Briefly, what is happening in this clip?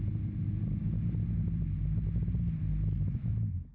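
Wind buffeting an action camera hung on stunt-kite lines, with a loud low drone from the taut lines that shifts in pitch now and then.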